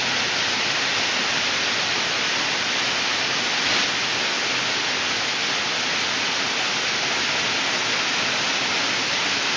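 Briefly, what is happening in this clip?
Heavy rain pouring down steadily on garden foliage, a continuous even hiss.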